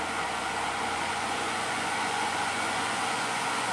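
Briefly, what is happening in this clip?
Diesel engine of a heavy Mitsubishi cargo truck running steadily with gear and drivetrain whine as the truck approaches, growing gradually louder as it comes alongside.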